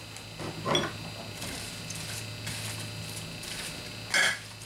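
Medium utility knife blade clinks sharply once against a ceramic bowl about four seconds in, while cutting cheese into fried potatoes, after a softer tap about a second in. A faint steady low hum lies underneath.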